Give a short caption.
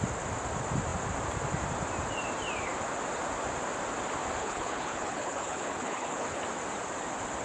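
Steady high-pitched drone of insects.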